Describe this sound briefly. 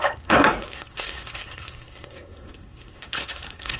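Diamond painting supplies being handled on a desk: small plastic drill containers in a wooden box, drill pens and plastic trays picked up and set down. It comes as a string of short, irregular rattles, clicks and rustles.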